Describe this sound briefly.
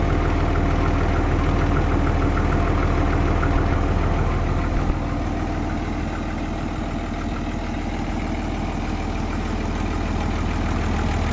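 Denyo diesel generator's six-cylinder Hino engine running steadily, purring, freshly serviced with new oil, filters, radiator hose and fan belt.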